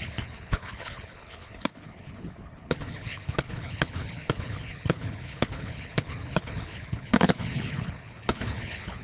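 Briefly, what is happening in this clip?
Daytime fireworks display: aerial shells bursting overhead in a rapid, continuous run of bangs.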